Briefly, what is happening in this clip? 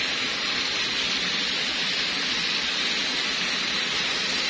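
Battery-powered toy trains running on plastic track.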